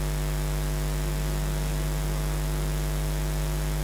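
Steady electrical mains hum in the sound system: a low, even hum with a row of fainter higher tones above it, unchanging throughout.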